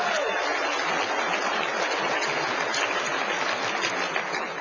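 Audience applauding: dense, even clapping that dies away near the end.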